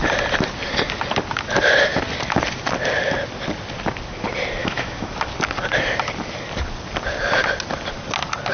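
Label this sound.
footsteps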